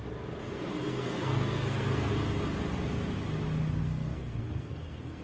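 Motor vehicle engine passing close by in street traffic, its low hum swelling to its loudest in the middle and fading toward the end.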